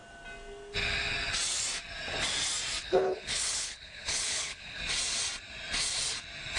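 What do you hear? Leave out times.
Cab sound of the Virginia & Truckee #29 oil-fired steam locomotive under way.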